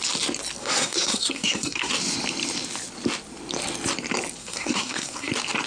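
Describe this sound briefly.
Close-miked eating sounds: biting into and chewing a fried-chicken bun burger with shredded green onion, with many crisp crunches and wet chewing sounds in an uneven rhythm.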